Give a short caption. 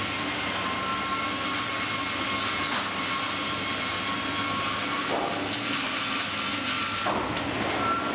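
StrojCAD D9 double-blade circular sawmill running: a steady high whine from the saw head with a continuous hiss, and a few sharp knocks as sawn boards move on the chain conveyor.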